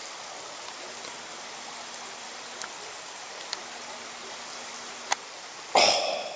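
Shallow mountain stream flowing steadily over rock, with a few faint ticks and a short, loud burst of noise about five and a half seconds in.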